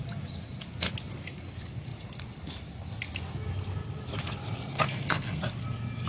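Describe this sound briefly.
Labrador puppy playing in a shallow puddle on wet concrete: wet splashing and pawing with scattered short clicks, and dog sounds mixed in.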